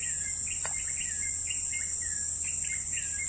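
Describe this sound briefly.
A steady high-pitched insect drone.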